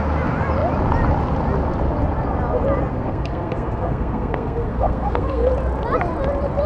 Berlin: Vermessungspunkt Maybachufer / Bürknerstraße - Klangvermessung Kreuzkölln ::: 29.03.2011 ::: 10:15